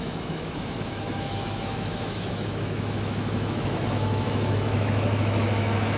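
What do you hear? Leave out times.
High Speed Train's Mk3 coaches rolling past with steady wheel and rail noise.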